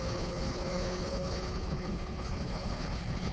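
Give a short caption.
MV Agusta F3 675's three-cylinder engine under way, its note climbing in pitch several times as the bike accelerates and dropping back between pulls, under heavy wind rush on the microphone.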